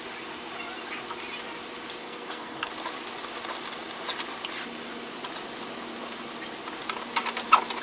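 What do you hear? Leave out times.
Cables being handled and bundled with hook-and-loop cable ties: light rustling and scattered small clicks of plugs and cords.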